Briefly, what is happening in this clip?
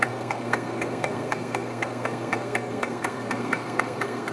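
Gakken low-temperature-differential Stirling engine running, its mechanism giving a faint, steady, rapid ticking.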